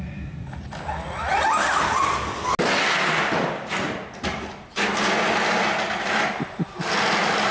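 4x4 RC short-course truck with a brushless electric motor being driven hard: the motor whines, rising and falling in pitch with the throttle, over a loud rushing hiss of drivetrain and tyres on artificial turf. The sound breaks off abruptly a few times and starts again.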